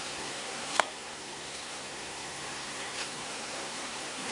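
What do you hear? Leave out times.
Steady hiss with a few short, sharp clicks and taps from handling a freshly caught carp and working the hook out of its mouth.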